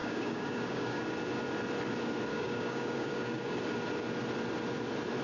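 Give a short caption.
Steady loud drone of steel melt-shop machinery at a ladle furnace: a dense rumbling noise with several faint steady hums over it, not changing.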